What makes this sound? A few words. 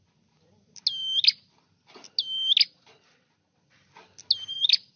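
tailorbird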